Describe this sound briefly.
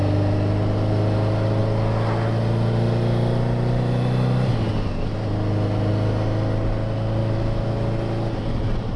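Kawasaki GTR1000 (Concours) motorcycle's inline-four engine heard from the rider's seat.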